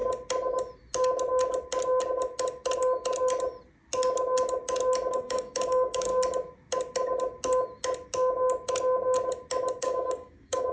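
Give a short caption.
Morse code hand-sent on a small paddle key: a steady tone of about 500 Hz keyed on and off in dots and dashes, with light clicks from the key.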